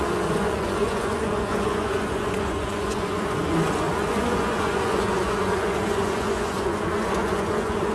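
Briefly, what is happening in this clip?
Many bees buzzing together: a steady hum of wings at several pitches at once, with no pauses.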